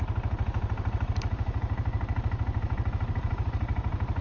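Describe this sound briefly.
ATV engine running while being ridden.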